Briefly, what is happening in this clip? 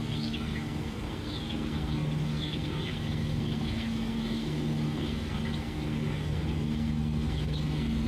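Wild birds chirping and calling, many short notes scattered throughout, over a steady low hum that swells and fades.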